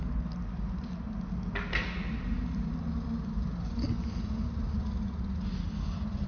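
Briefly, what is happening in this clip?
Steady low rumble of a dirt jump bike rolling along the track, picked up on the rider's action camera.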